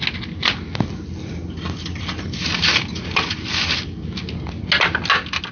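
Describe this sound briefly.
Scattered clicks, creaks and crinkles of a plastic model truck and the plastic sheet beneath it as a bare foot presses down on the truck's cab, with a few sharper snaps. Crickets chirp steadily in the background.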